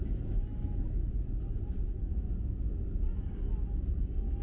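Cabin noise of an airliner rolling along the runway after touchdown: a steady low rumble of engines and wheels heard from inside the cabin, with faint voices under it.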